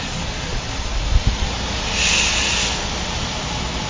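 Steady low road and engine rumble heard inside a Volvo 730 semi truck's cab at highway speed, with a low thump about one and a half seconds in and a brief hiss a little after two seconds.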